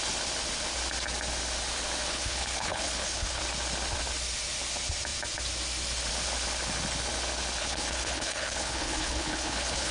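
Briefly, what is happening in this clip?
Flatbreads frying on an oiled flat steel griddle: a steady sizzle and hiss, with scattered sharp clicks and knocks. A steady low hum runs underneath.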